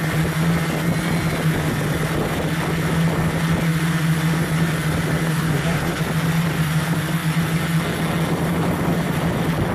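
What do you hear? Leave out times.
Camera drone's electric motors and propellers.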